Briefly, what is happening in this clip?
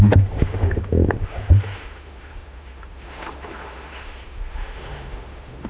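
Kayak paddling on calm water.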